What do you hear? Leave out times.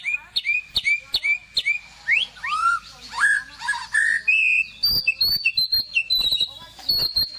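White-rumped shama (murai batu) singing loudly.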